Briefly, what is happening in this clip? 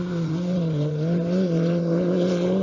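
Desert off-road race vehicles, trophy truck and UTVs, running hard past the camera in several cut-together shots: engine pitch climbing and dropping with throttle and gear changes.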